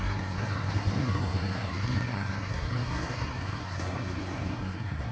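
Steady low mechanical hum, like a motor or machine running, holding an even pitch throughout.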